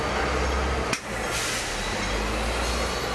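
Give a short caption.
Hong Kong double-decker electric tram running on its rails, heard from on board.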